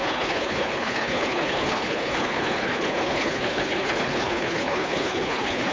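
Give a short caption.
Freight train hauled by a DB electric locomotive passing, with a steady rolling noise from the wagons on the rails.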